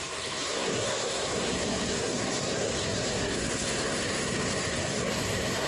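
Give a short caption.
Water running steadily from a pedicure spa faucet into the plastic-lined foot tub, a constant hiss.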